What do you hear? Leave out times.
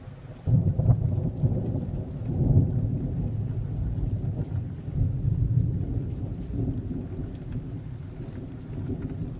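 Thunderstorm with rain: out of a moment's silence the sound swells.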